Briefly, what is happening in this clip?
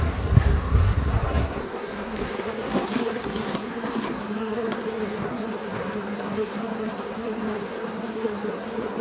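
Honeybees buzzing around an open hive, a steady hum throughout.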